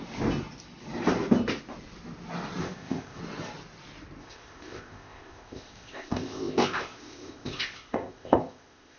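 Irregular knocks, clatter and rustling of things handled on and around a table, among them a cardboard pastry box of baklava being opened.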